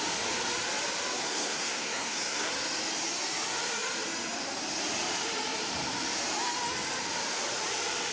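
Several nitro RC buggies racing at once, their small two-stroke glow engines whining at high revs. The overlapping pitches keep rising and falling as the cars accelerate and back off.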